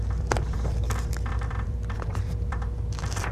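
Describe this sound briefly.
Paper release liner crinkling and rustling as it is peeled off self-adhered butyl flashing tape and the tape is smoothed on by hand.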